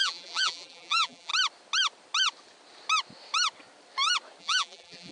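A hand-pumped mouse-squeak predator call: a string of about a dozen short, high squeaks, each rising and falling in pitch, roughly two a second with a brief pause midway.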